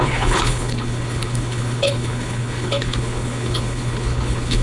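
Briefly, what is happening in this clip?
Scattered light clicks, taps and scrapes as a hard drive's circuit board is set onto the drive and its small screws are driven in with a small screwdriver.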